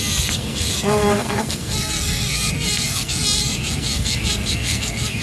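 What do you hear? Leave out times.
Honey bee buzzing faintly and muffled, in fits and starts, as it struggles while caught in a spider's web.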